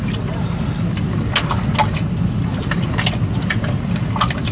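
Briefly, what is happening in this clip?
Spoon stirring thick bean chili in a stainless steel stockpot: irregular wet squelches and light scrapes and clicks against the pot, over a steady low hum.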